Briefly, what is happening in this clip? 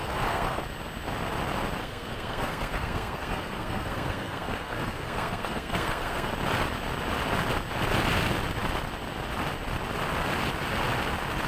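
Wind rushing over the microphone of a camera riding on a HawkSky electric RC plane in flight, together with the plane's motor and propeller. The noise swells and eases as the plane banks and turns.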